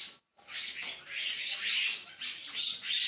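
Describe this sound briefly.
A large flock of mynas calling all at once, a dense chatter of squawks and chirps, with wingbeats as birds fly in to feed. The chorus breaks off abruptly for a moment a few times.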